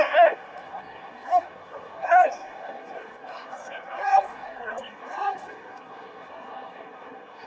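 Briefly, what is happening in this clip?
Indoor gym with a hum of background voices, broken by about four short, sharp, high-pitched squeaks or calls whose pitch rises and falls.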